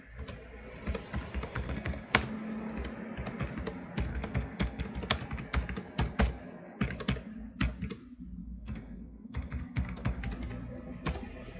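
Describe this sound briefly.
Typing on a computer keyboard.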